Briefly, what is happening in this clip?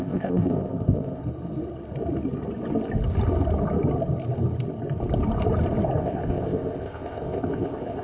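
Muffled underwater sound through a camera housing: scuba regulator exhaust bubbles gurgling over a low churning rumble, with a few faint clicks.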